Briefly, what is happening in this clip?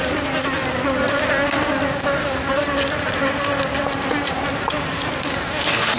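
A flying insect buzzing close by: a steady hum whose pitch wavers slightly.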